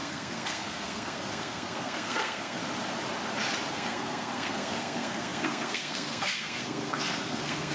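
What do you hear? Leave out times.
Steady background noise with scattered short clinks and knocks.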